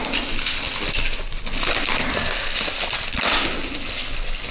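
Plastic bubble-wrap pouch crinkling and crackling as it is handled and pulled at to get it open, with a sharper crackle about three and a half seconds in.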